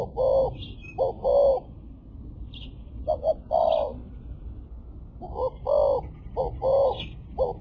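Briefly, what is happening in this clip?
Spotted doves cooing.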